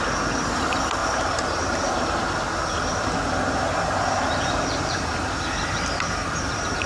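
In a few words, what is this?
outdoor ambience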